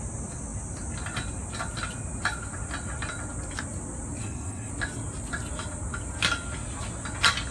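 Galvanized steel fence pipe and fittings clinking and knocking as a rail is pushed into a rail end cup by hand, with short metal taps throughout and the sharpest about two thirds of the way in and near the end. A steady high insect chorus, like crickets, runs underneath.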